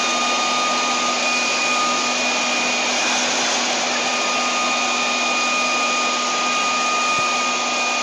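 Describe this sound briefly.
Leaf blower running steadily at full power: an even rush of air with a constant whining hum over it.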